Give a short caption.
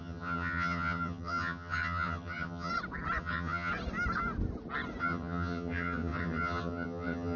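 A large flock of snow geese calling all at once, a dense, continuous chorus of overlapping honks.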